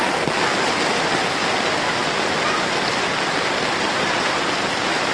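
Steady, even hiss of water: rain and floodwater running over a flooded street.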